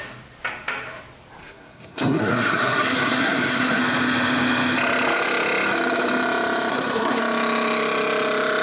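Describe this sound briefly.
Wood lathe spinning an elm blank while a turning tool cuts it from a sawn octagon toward a round cylinder, a steady cutting noise over the running lathe.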